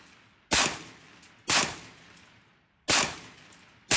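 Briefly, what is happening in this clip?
San Tan Tactical STT-15, an AR-15-pattern rifle chambered in .223 Wylde, fired in slow semi-automatic fire.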